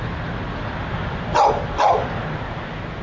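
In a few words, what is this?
dog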